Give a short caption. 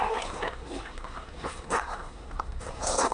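Fabric of a Durston X-Mid 1 tent rustling and gravel crunching as the tent is gathered up and folded by hand.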